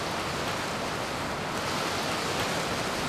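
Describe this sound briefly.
Sea surf breaking and washing onto a rocky shore, a steady rushing with some wind.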